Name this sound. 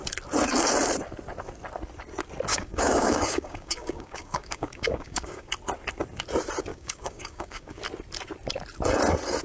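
noodle slurping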